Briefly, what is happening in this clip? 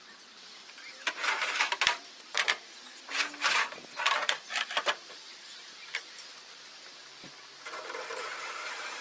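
Steel loading ramps of a recovery truck's beavertail bed being unclipped and pulled out: a run of metal clanks and rattles.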